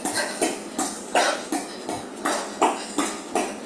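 Quick rhythmic huffs and light taps from a person doing hopping low kicks on an exercise mat, about three a second: sharp exhales with each kick and sneakers landing.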